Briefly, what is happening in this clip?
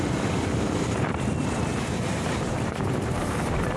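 Wind rushing over the microphone of a moving Yamaha R15 V2 motorcycle, with the bike's single-cylinder engine running steadily underneath.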